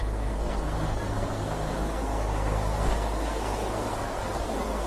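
Tekken 250 motorcycle idling steadily, with the rush of a flowing river over it.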